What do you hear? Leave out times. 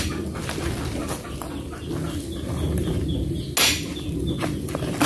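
Oil palm fruit bunches being loaded by hand with a spiked pole into the tipped-up steel bed of a dump truck: three sharp knocks with a short ring.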